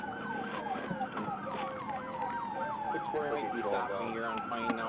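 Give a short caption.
Police car sirens during a pursuit.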